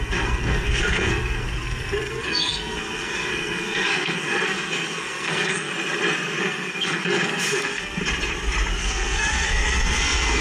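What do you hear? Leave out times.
Natural-gas automated side-loader garbage truck working its arm: the engine revs up and back down as the hydraulic arm lifts and dumps a cart, with clanks and knocks from the arm and cart.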